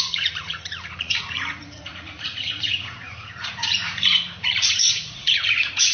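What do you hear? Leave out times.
Budgerigars chirping and warbling in long bursts of quick chatter, with stretches of softer, scattered chirps in between.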